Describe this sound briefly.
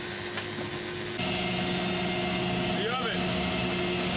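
Steady hum and whir of industrial bakery production-line machinery: conveyor belts carrying dough balls and the equipment around them.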